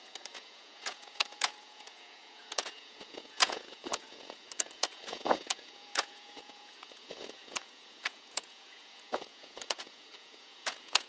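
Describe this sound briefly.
Sharp plastic and metal clicks from a combination lock box and a gate latch being handled on a vinyl fence gate.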